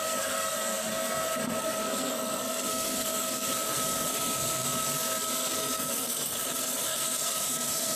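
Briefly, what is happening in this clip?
Cylindrical grinder's wheel grinding a radial drill spindle shaft under flood coolant.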